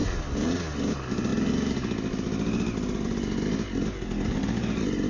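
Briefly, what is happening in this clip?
Yamaha YZ250X single-cylinder two-stroke dirt bike engine being ridden hard, revving up and falling back over and over with the throttle and gear changes.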